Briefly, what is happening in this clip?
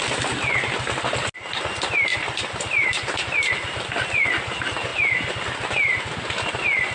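Heavy rain falling steadily.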